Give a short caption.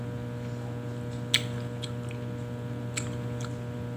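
Steady electrical hum, with soft mouth sounds of a person biting and chewing a slice of soft fruit.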